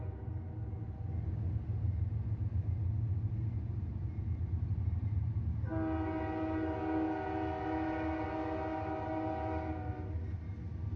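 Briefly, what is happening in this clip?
CSX GE AC4400CW diesel locomotive sounding its air horn in long chords of several notes at once.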